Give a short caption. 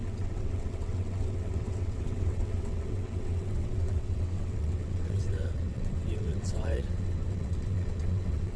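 Combine harvester running while harvesting, heard from inside the cab.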